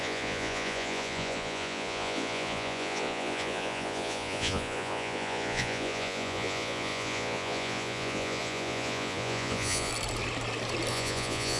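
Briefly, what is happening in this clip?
Creek water flowing with a steady rushing, with a few faint ticks on top.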